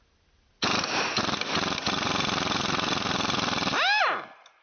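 Impact wrench hammering to undo a rear transmission mount bolt: a loud, steady rattle for about three seconds starting half a second in. It ends in a brief rising-and-falling whine as the wrench lets off.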